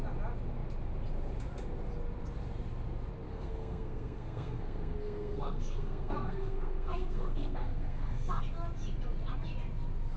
Yangpu District, Shanghai - Line 8 (Shanghai Metro)
from Siping Road station to Huangxing Road station, erhu, Binaural recording, Zoom H6+ Soundman OKM II
26 November, ~11:00